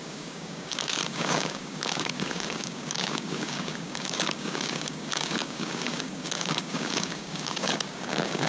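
Rubber boots stamping and shuffling in place on dry, frozen snow at about −30, each step a sharp crunch. The crunches begin about half a second in and come irregularly, one or two a second.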